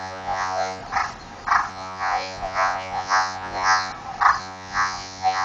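Horse cantering on an arena surface, its strides coming in an even rhythm of about two a second, heard through a screen's speaker.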